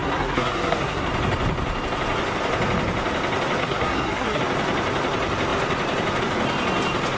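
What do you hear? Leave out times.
Motorcycle ride through slow town traffic: a steady rush of engine and road noise.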